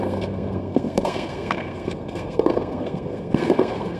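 Clay-court tennis rally heard from court level: a series of sharp pops of the ball off the racquet strings and bouncing on the clay, about seven in all, irregularly spaced over a steady low background.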